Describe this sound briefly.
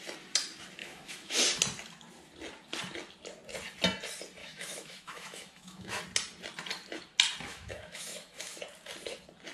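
Eating rice by hand from a stainless steel plate: fingers scraping and scooping on the metal in many short, irregular clicks and scrapes, mixed with close-up chewing and lip-smacking.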